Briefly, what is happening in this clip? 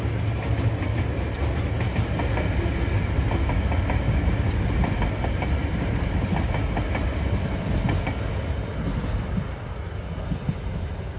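Freight train of coal and container wagons rolling past on the climb, wheels clicking over the rail joints over a low steady drone.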